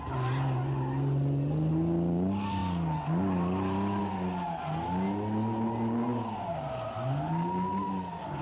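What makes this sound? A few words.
drift car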